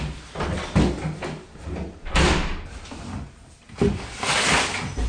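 Scuffle on a wooden floor: a series of heavy thuds and knocks, a swish about two and a half seconds in, and a longer rough scraping rush near the end.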